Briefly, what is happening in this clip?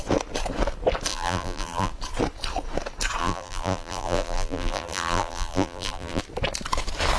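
Fluffy freezer frost being bitten and chewed close to the microphone: many crisp crunches in quick, irregular succession.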